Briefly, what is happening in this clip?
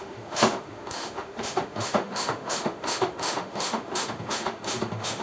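Socket ratchet clicking in quick runs with short pauses between, as bolts around the rim of a washing machine's plastic outer tub are undone to split the tub halves.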